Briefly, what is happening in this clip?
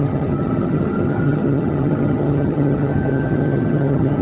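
Turbofan jet engines of a taxiing Boeing C-40C (a military Boeing 737-700) running at taxi power, a loud steady engine noise with a low hum.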